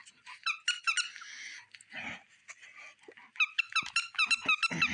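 Squeaky dog toy squeaking as a German shepherd puppy chews it: a short cluster of squeaks about a second in, then a quicker string of squeaks near the end.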